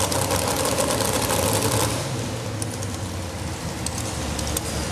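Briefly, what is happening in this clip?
Modified 4x4 pulling truck's engine idling steadily at the line.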